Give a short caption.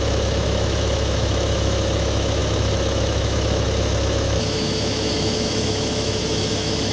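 Steady engine drone with a deep hum and a thin high whine over it, without a break.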